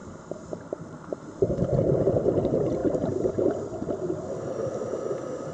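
Underwater sound of a scuba diver's exhaled air bubbles gurgling, starting suddenly about one and a half seconds in and slowly fading. Scattered faint clicks come before it.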